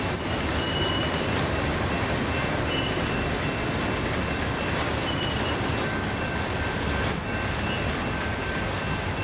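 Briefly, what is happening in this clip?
Freight train of covered hopper and tank cars rolling past: a steady rumble of steel wheels on rail, broken by several short, high-pitched wheel squeals.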